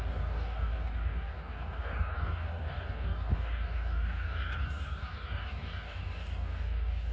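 Empty ore wagons of a freight train rolling past at a distance, a continuous low rumble of wheels on rail, with a single sharp knock about three and a half seconds in.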